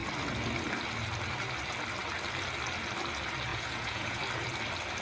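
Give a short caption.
Onion-tomato masala gravy simmering in a kadai over a gas flame: a faint, steady bubbling sizzle.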